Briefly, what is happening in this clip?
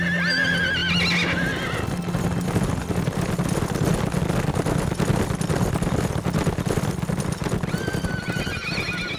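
Horses galloping in a dense rush of hoofbeats.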